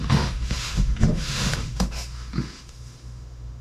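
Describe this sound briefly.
A stack of books picked up and lifted.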